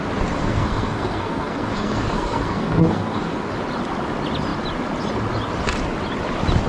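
Steady rush of river water flowing past. About two and a half seconds in there is one short pitched blip, and a few faint high ticks follow later.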